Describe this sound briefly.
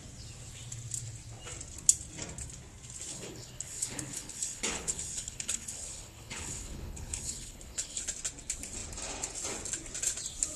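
Several cats chewing dry kibble from plates: irregular small crunches and clicks.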